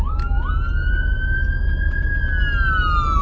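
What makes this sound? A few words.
siren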